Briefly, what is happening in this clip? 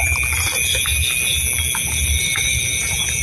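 A faint, steady chorus of night insects trilling at several high pitches, over a low rumble and scattered small crackles of footsteps through dry grass.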